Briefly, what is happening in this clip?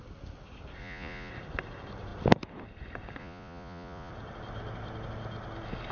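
Homemade fan with a 12 V DC motor switched on at its top speed.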